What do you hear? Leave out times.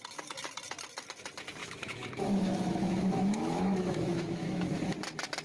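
Metal spatulas clattering and scraping rapidly on a large flat iron tawa while sliced onions sizzle in oil.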